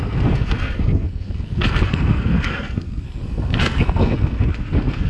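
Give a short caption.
Wind buffeting the microphone of a mountain bike rider's camera while the bike rolls along a dirt singletrack, with a steady low rumble from the ride over the bumpy trail.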